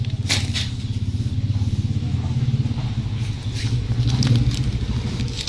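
An engine running steadily with a low, rapidly pulsing rumble, swelling slightly a few seconds in. Two light clicks come about half a second in.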